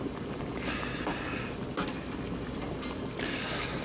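Pot of salted water at a rolling boil with potato pieces in it, bubbling steadily, and a metal utensil knocking sharply against the stainless steel pot twice, at about one and two seconds in, as a potato piece is lifted out.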